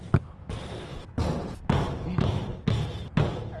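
A basketball bouncing on an asphalt court: a series of thuds about every half second, each dying away quickly.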